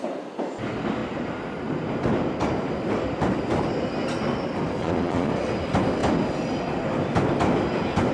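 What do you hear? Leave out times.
London Underground train running: a dense, rapid clatter of wheels over the rails.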